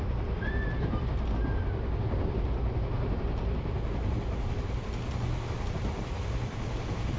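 Indian Railways express train running along the track: a loud, steady rumble of wheels and coach, heaviest in the low end. Near the end it drops abruptly to a much quieter background with crickets chirping steadily.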